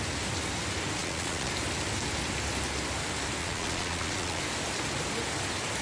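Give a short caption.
Heavy rain pouring onto a street and pavement.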